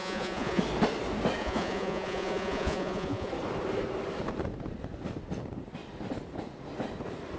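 Passenger train running, heard through an open coach window: the wheels clatter steadily over the track, with a couple of sharper knocks a little over half a second in.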